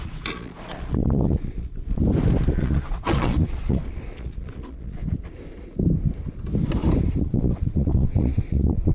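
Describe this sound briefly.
Wind buffeting a chest-mounted action camera's microphone in uneven gusts, mixed with knocks, rustles and a sharp snap from handling a bass and landing net while unhooking it in a plastic kayak.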